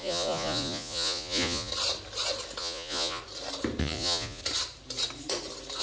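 A spoon stirring and scraping in a cooking pot, with repeated clinks and a few sharper knocks against the pot.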